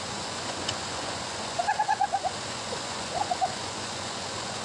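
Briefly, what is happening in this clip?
Waterfall pouring over a small concrete weir into a pool: a steady rushing of falling water.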